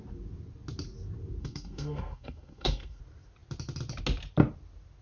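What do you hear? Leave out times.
Typing on a computer keyboard: irregular key clicks with short pauses between runs, a few of them sharper and louder.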